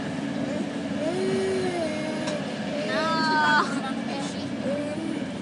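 Steady running noise of a moving train, with a toddler whimpering and crying in a few short wails, the highest about three seconds in.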